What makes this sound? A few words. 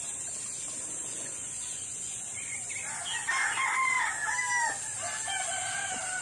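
rooster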